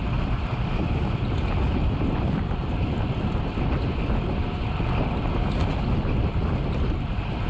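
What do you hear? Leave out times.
Wind buffeting the microphone of a cyclist riding at speed on a road bike, a steady rushing noise heaviest in the low end.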